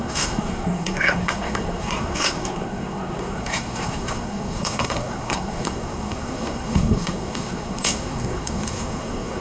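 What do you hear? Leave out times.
Nikon FG SLR film camera and its 50 mm lens being handled and worked: a dozen or so separate sharp mechanical clicks.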